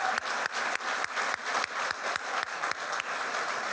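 Audience applauding in a large meeting room, with one person's claps close by standing out sharply at about three to four a second.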